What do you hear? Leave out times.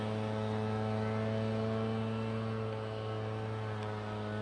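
Diesel locomotive engine revving up.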